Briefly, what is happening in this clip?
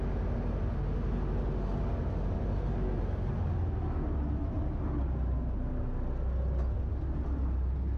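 UTB Universal 650 tractor's diesel engine running steadily while pulling a plough, heard from inside the cab.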